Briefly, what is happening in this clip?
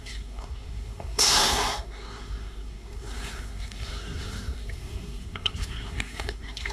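Pond water splashing and trickling as a clump of weed is pulled out of the water.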